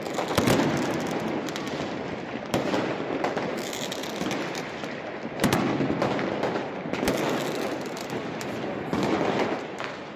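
Fireworks going off: sharp bangs every second or two over a continuous dense crackling, with louder bangs about half a second in, near three seconds and near six seconds.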